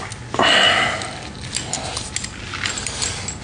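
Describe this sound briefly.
Rubber clutch pedal pad being worked off a plastic pedal and onto a metal pedal: rubber rubbing and scraping, with sharp clicks and small metallic clinks.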